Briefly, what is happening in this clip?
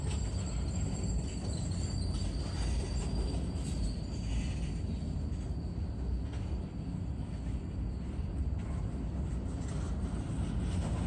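Freight cars, open-top hoppers and gondolas, rolling steadily past: a loud, continuous rumble of steel wheels on the rails with scattered knocks and clanks.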